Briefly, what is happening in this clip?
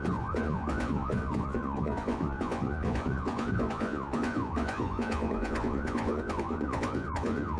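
Emergency-vehicle siren sweeping slowly up and down.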